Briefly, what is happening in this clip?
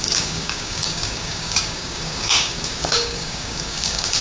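Plastic wrap crinkling and scattered light clicks as hands handle the wrap and small valve parts on a cylinder head.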